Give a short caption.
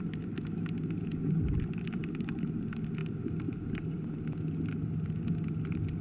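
Muffled underwater ambience picked up by a submerged camera.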